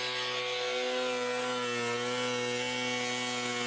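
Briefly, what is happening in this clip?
A rapid run of clicks.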